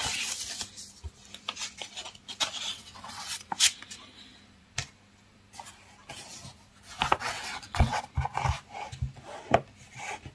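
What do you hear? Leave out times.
Paper rustling and crinkling in irregular spells as a folded instruction pamphlet is leafed through and unfolded, with sharp clicks and taps of a cardboard watch box being handled.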